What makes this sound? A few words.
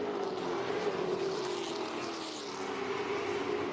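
race car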